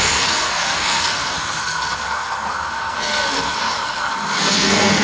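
Studio-tour tram running along, a steady rushing noise of its drive and wheels that dips in the middle and swells again near the end.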